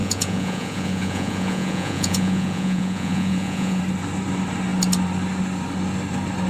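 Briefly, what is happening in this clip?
Kubota DC-70 rice combine harvester's diesel engine running steadily under load as the machine cuts and drives through deep mud, a continuous drone with slight wavering.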